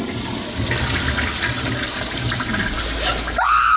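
A ceramic toilet flushing, with water rushing steadily into the bowl around a hand held in it. Near the end a sudden loud shout cuts in.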